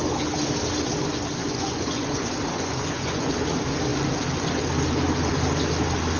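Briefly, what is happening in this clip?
Steady trickling of a garden pond's water feature.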